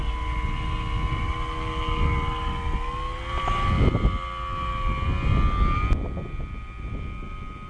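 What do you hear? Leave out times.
Electric brushless motor and propeller of a small depron delta-wing RC plane in flight: a whine of several stacked tones that glides down and up in pitch as the plane manoeuvres and passes. A low rumble of wind buffets the microphone underneath.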